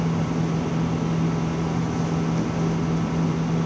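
Steady low hum with a faint even hiss: background room noise with nobody speaking.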